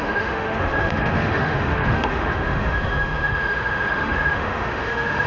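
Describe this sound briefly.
Road traffic at a city intersection heard from a bicycle.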